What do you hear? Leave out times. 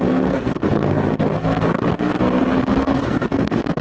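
Motorcycles pulling away from a standstill: a chopper with a loud, deep-sounding exhaust and a Ducati Monster 620 air-cooled V-twin.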